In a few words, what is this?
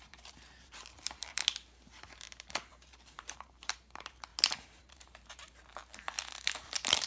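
paper packaging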